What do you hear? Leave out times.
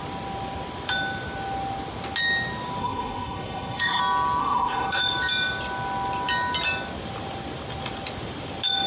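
Wind chime with long metal tubes being struck at irregular intervals, sometimes several tubes in quick succession.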